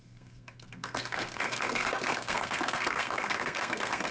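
Audience applauding with many hands clapping, starting about a second in and going on steadily.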